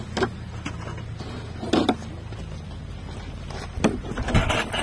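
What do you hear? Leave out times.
Scattered light knocks, taps and rustles of things being handled.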